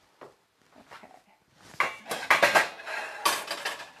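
Kitchen utensils clattering against cookware: a quick run of knocks and clinks that starts about two seconds in and lasts about two seconds.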